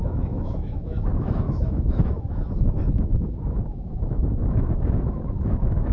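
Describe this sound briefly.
Wind buffeting the microphone: a loud, uneven low rumble throughout.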